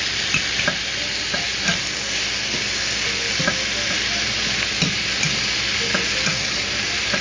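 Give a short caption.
Kale, bell peppers, onions and mushrooms sizzling steadily in a stainless steel frying pan while being stirred with a fork, with scattered clicks and scrapes of the fork against the pan.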